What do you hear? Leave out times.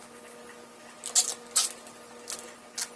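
Scattered sharp plastic clicks and light rattles from zip ties being threaded and pulled tight to fasten a plastic power strip to a perforated plastic chair seat.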